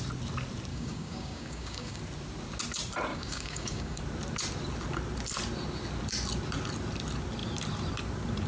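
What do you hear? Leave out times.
Close-up eating sounds: chewing, with scattered sharp clicks and cracks as snow crab legs are broken apart and picked by hand. A faint low hum sits under it.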